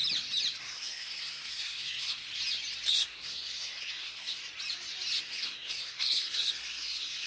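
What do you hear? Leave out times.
Many caged budgerigars and lovebirds chattering and squawking together in a dense, high twittering.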